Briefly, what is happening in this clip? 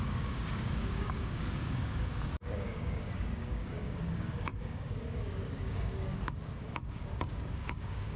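A cleaver chopping roast pork on a thick wooden chopping block.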